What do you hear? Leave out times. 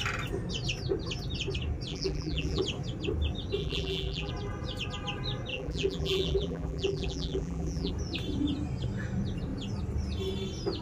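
Chicks peeping.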